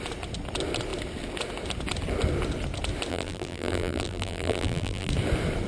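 Mountain bike rolling along a dirt track: tyres on loose dirt with frequent small clicks and rattles from the bike, over a steady low rumble.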